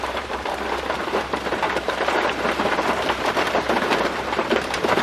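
Hail and rain falling hard, the hailstones pelting the gravel and the truck in a dense, steady clatter of small impacts, with a low rumble underneath.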